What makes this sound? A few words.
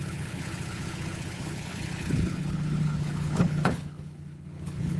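car engine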